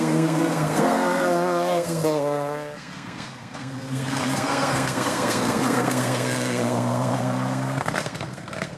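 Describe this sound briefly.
Rally car engines, among them a BMW E36 3 Series, revving hard and rising and falling in pitch through gear changes as the cars pass at speed, several passes one after another.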